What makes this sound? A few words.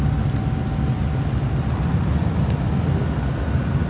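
car engine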